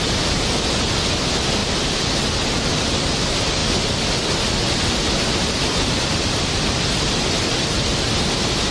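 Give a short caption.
Waterfall: a loud, steady rush of falling water with no break or change.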